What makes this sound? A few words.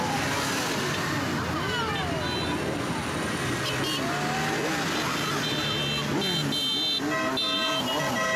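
motorcycle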